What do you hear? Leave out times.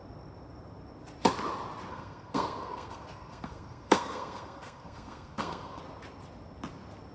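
A tennis rally.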